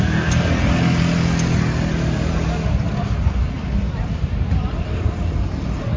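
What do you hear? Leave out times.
Outdoor bustle around a shuttle van stop: a vehicle engine running close by, with a steady low rumble, under the voices of a passing crowd and a few sharp clicks.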